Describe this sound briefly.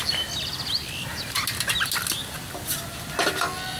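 A freshly caught fish flapping and slapping in a plastic basin, in a few short bursts of sharp slaps.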